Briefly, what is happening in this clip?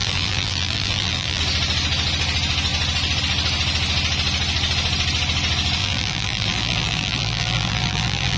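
Band sawmill running steadily, its blade cutting lengthwise through a dry, weathered log.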